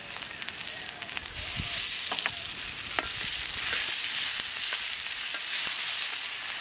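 Sliced onions and garlic paste sizzling in a black iron kadai while being stirred with a metal slotted spoon; the sizzle grows louder about one and a half seconds in, and the spoon clinks against the pan a couple of times.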